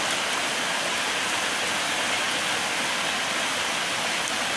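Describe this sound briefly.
Wood campfire burning with a steady hiss and scattered small crackles.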